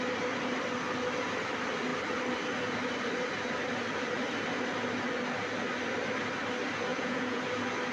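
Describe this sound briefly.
Steel rolling mill running: the cooling bed and roller table give a loud, steady mechanical din.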